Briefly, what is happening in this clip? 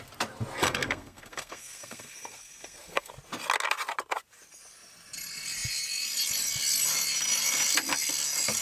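Clicks and knocks of tractor-cab fittings being handled, such as an armrest storage lid being opened.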